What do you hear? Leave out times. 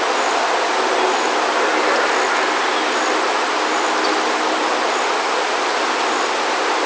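Steady rain falling. A few short chirps stand out over it.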